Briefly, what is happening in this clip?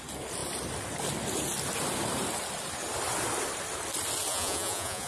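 Small waves washing and splashing against the boulders of a rock jetty, swelling and easing several times.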